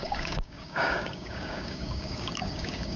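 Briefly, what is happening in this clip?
Steady low rushing noise at a pond's edge.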